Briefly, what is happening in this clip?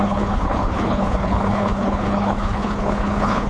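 BMW E30 Spec E30 race car's engine pulling hard at racing speed, heard from inside the cabin over road and wind noise.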